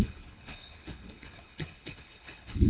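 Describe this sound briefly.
Irregular keystrokes on a computer keyboard as a password is typed.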